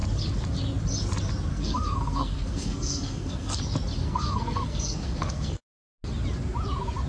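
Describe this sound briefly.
Small birds chirping steadily, with a few short clucking calls from chickens.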